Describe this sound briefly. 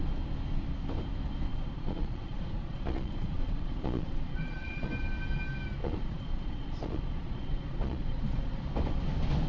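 Running sound of a JR East 701 series electric train heard from inside the carriage: a steady low rumble with the wheels clicking over rail joints.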